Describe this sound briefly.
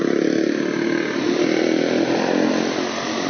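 A small petrol engine running steadily.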